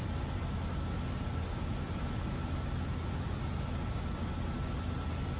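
Steady gym room noise: a low hum under an even hiss, with a faint steady whine and no distinct clanks.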